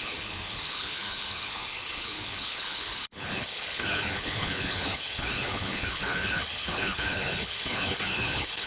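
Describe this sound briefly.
Handheld angle grinder with an abrasive disc grinding the steel of a forged knife blade: a steady, high grinding noise.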